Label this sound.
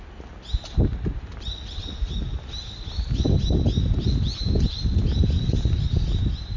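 bird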